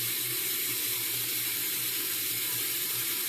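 Water from a bathroom tap running steadily into the sink, an even rushing hiss, with a faint low hum underneath.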